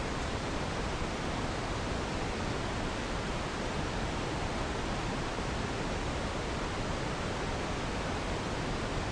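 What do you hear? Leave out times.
Steady, even hiss like static, unchanging throughout, with no clicks or other events in it.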